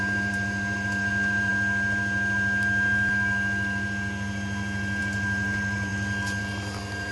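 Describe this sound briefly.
Creality Ender 5 3D printer running: a steady whine and hum from its fans and stepper motors.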